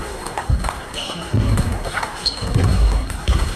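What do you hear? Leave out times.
Table tennis ball clicking off bats and table in a rally.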